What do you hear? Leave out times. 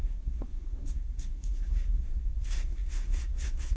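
Watercolour brush strokes on paper.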